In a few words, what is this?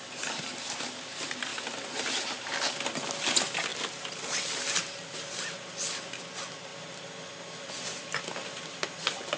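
plastic balls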